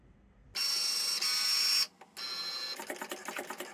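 Cricut Maker cutting machine's motors starting a foil-transfer job. The carriage and rollers run with a high whine for about a second, stop briefly, run again for half a second, then break into a fast stutter of short moves as the foil tool traces the design.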